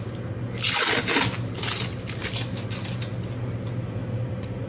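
Blue plastic protective film being peeled off a metal nail stamping plate: a loud ripping noise about a second in, then a few smaller crackles.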